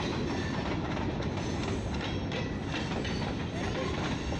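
Loaded covered hopper cars of a freight train rolling past close by, their steel wheels clattering over the rail joints in a steady, rumbling run of knocks.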